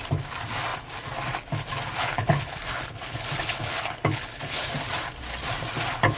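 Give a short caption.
A hand in a disposable plastic glove kneading blanched aster greens with seasoning in a frying pan: crinkling of the plastic glove and rustling of the wet greens, with a few sharp knocks against the pan.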